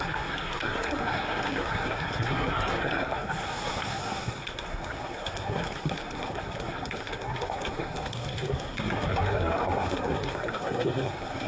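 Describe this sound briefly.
Scuba regulator bubbles underwater.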